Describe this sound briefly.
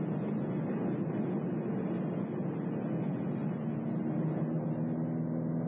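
Light airplane heard from inside the cockpit as it slows toward a stall: steady engine noise under rushing wind noise.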